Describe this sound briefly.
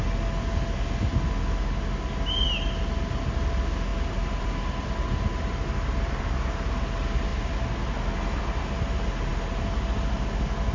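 PESA SA136 diesel railcar idling at a platform: a steady low rumble with a constant whine over it.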